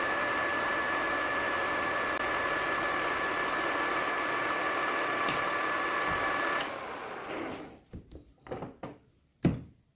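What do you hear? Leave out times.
Metal lathe running with a steady whine from its drive while the spinning chuck turns the workpiece under the cutting tool.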